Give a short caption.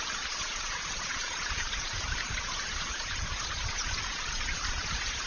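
Steady rushing of a stream or brook, with high, thin bird chirps in quick series now and then and a few short downward whistles.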